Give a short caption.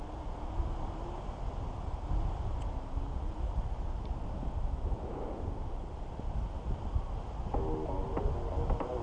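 Wind buffeting the camera's microphone during a tandem paraglider flight: a loud, steady low rumble that swells and eases with the gusts.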